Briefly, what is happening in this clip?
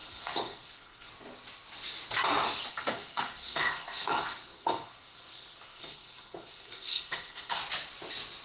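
Wooden rungs of a rope ladder knocking and clattering against the wall as a person hauls himself up it, in irregular knocks.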